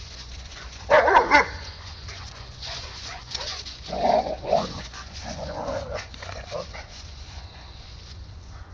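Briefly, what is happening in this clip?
Rhodesian ridgebacks barking at play.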